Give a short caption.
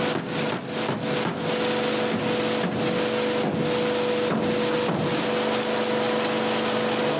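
An engine running steadily, its tone shifting in pitch and level several times.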